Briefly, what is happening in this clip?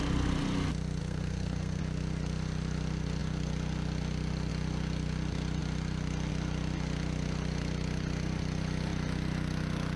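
Earthquake Victory rear-tine tiller's Kohler engine running steadily under load as its tines churn garden soil.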